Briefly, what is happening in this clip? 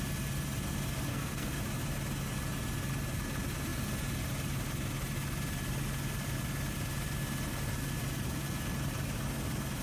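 Helicopter in flight heard from inside the cabin.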